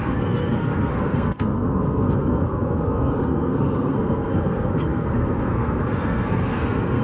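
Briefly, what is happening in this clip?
Steady low outdoor rumble, like wind or traffic noise on the microphone.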